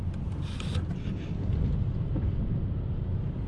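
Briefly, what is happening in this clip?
Lorry engine and road noise heard inside the cab while driving.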